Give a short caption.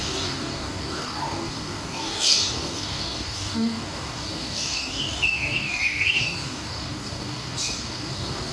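Night-time outdoor ambience.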